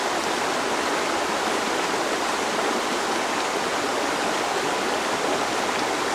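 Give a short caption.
Small rocky river running over stones: a steady, even rush of flowing water.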